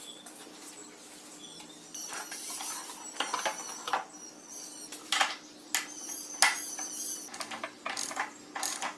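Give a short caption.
Hand tools clinking and knocking on metal motorcycle parts as the front end is taken apart.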